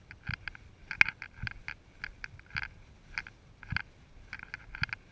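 Horse walking a leaf-littered woodland trail: irregular hoof falls crunching through dry leaves, with light clinking of the tack at the strides.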